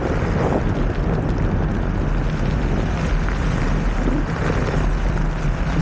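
Steady wind noise buffeting the microphone, over the low rumble of a blokart's wheels rolling across rough tarmac.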